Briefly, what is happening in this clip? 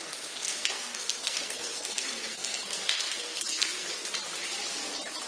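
Steady rain, with many separate drops hitting close by.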